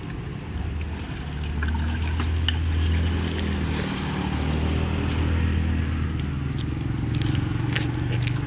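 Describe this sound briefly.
Hands squelching and sloshing in wet mud and shallow water while fishing by hand in a drained ditch, with scattered knocks.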